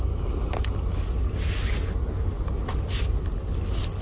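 Wind rumbling steadily on the microphone, with a few scattered sharp clicks from the rod and reel being handled.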